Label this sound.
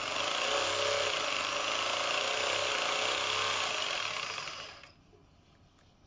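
jigsaw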